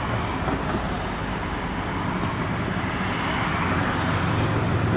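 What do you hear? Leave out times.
City street traffic.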